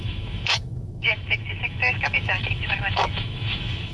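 Emergency-services two-way radio voice traffic, thin and unintelligible, over a steady low vehicle rumble. A sharp click comes shortly before the voice starts.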